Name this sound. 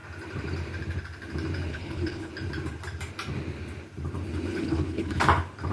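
toy motor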